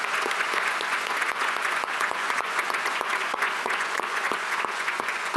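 A large audience applauding. Over it, one person's hands clap close to the microphone, loud, evenly spaced, about three to four claps a second.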